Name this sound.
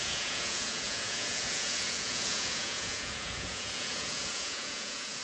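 steam locomotive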